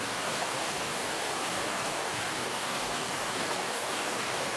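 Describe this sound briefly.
Steady rush of a flowing stream.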